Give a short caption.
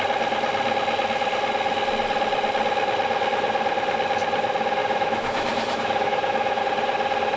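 Bicycle disc brake pads grinding against a rotor spun by a large metal lathe, a steady squealing grind made of several steady high tones over a rough hiss.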